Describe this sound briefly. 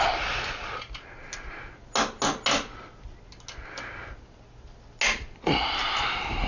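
Sharp metal clicks as tongue-and-groove pliers grip and turn an Allen key on a tight Allen bolt.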